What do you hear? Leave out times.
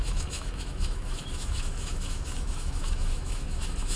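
Baseball cards being flipped through by hand: faint rustling of card stock sliding across card, with scattered sharp clicks as cards snap past one another, over a low steady hum.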